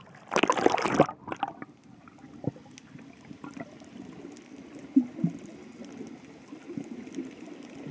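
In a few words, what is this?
water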